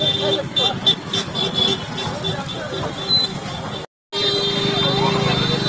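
Street crowd voices and road traffic, with a steady high tone running under them. The sound cuts out completely for a moment about three and a half seconds in.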